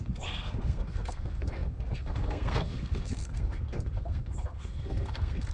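Wind buffeting the microphone with a heavy low rumble, over water slapping against a small boat's hull, with scattered short clicks and knocks.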